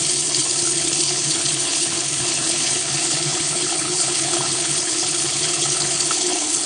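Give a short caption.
Bathroom sink faucet running in a steady stream into the basin and drain, left open to vent the system while the water heater refills.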